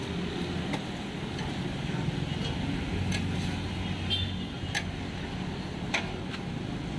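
Metal spatula clinking against a steel wok a few times while stirring a sauce, over a steady low rumble.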